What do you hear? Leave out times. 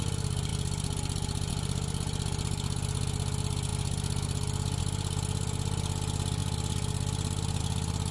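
Vermeer CTX50 mini skid steer's engine running steadily just after starting, with a wavering tone over it as the bucket is moved.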